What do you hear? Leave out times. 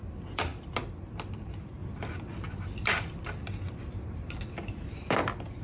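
Plastic construction-toy pieces clicking and knocking against each other and the table as they are handled and fitted.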